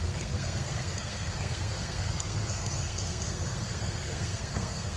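Steady outdoor background noise: a constant low rumble under an even hiss, with a few faint, short high ticks.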